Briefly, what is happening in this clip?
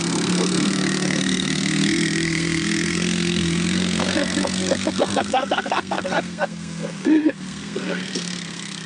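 Small 110cc ATV engine running and revving, its pitch rising and falling.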